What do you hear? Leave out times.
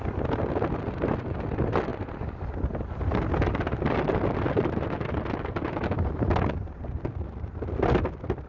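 Wind rushing and buffeting the phone's microphone through an open car window while driving, over the rumble of the car on the road.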